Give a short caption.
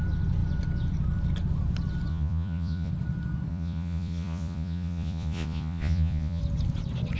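A steady low outdoor rumble.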